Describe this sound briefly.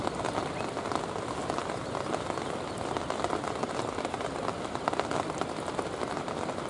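Steady rain falling on stones and the river's surface: an even hiss of many fine drops that does not change.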